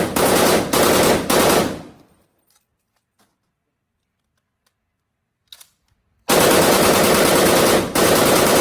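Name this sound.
rifle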